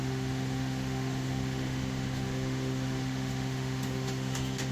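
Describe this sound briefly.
A steady low machine hum, like a motor running.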